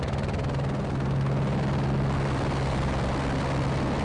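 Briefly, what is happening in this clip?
Rescue helicopter's rotor and turbine engine running loudly.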